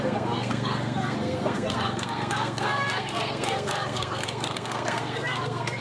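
Many young girls' voices chattering and calling out over one another, with scattered sharp clicks and a steady low hum underneath.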